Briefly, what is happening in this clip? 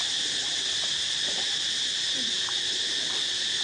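Steady, high-pitched drone of a forest insect chorus, held on one pitch without a break.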